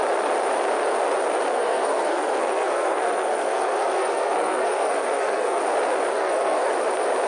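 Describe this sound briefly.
Steady in-flight cabin noise of a Cessna 208B Caravan: its single turboprop engine and propeller droning evenly together with airflow over the airframe, heard inside the cockpit.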